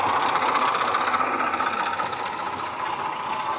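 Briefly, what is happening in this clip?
Bachmann Class 24 model diesel locomotive running with its ESU LokSound 5 sound decoder, playing a Class 24 diesel engine sound through a small onboard speaker, together with the rattle of the model train running over the track.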